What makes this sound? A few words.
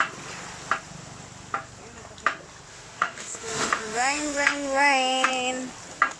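sea waves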